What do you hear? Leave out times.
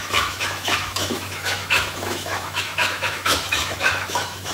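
A boxer dog panting, faint, quick, rhythmic breaths.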